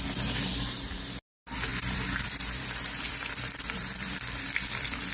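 Breaded banana lollipops deep-frying in hot sunflower oil: a steady sizzle with scattered small crackles. The sound cuts out for a moment about one and a half seconds in.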